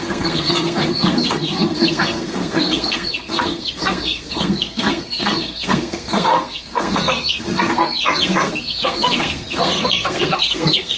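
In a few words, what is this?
hand milking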